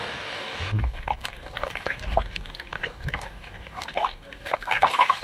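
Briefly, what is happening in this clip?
A steady hiss.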